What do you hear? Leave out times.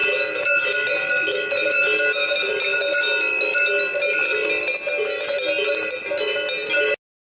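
Many cowbells on a walking herd of cows ringing together in a continuous jangle of different pitches.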